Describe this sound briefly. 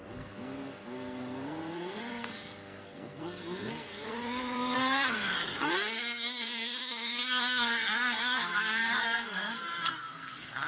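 Two-stroke gas engine of a Losi 5ive 1/5-scale RC car revving up and down over and over as it is driven, its pitch gliding up and falling back in quick runs.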